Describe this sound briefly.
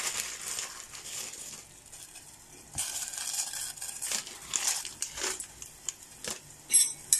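A metal utensil scraping and clinking against a stainless steel pot as instant noodles are stirred in boiling water.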